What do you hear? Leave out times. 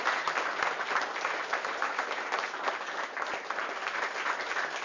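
A small crowd applauding, many hands clapping at once.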